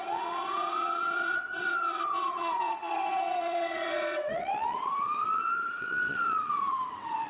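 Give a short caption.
Fire engine siren on an emergency run.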